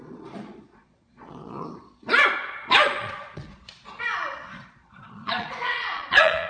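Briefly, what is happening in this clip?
A puppy's high-pitched play barks and yips, coming in several quick runs of rapid barks with quieter gaps between.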